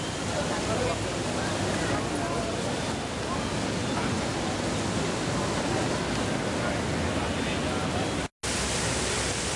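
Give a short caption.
A steady rush of water from the Prometheus fountain's jets.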